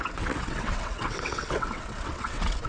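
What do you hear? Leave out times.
Mountain bike riding down a snowy trail: tyres on snow and rough ground, with constant rattling and frequent sharp knocks from the bike over a steady low rumble.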